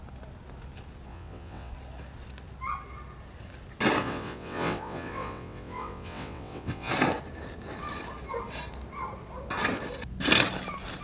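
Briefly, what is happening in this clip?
A string of short handling sounds from clay-baking meat in a fire pit: wet clay patted and smoothed by hand, a wire basket set down on hot coals, and a spade cutting into loose soil and dropping it.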